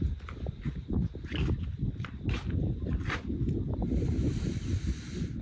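Irregular soft knocks and rustling from movement close to the microphone, with a brief hiss about three and a half seconds in.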